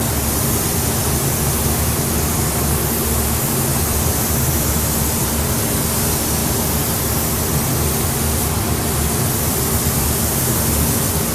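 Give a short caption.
Gravity-feed spray gun hissing steadily as compressed air sprays clear coat onto a car door panel.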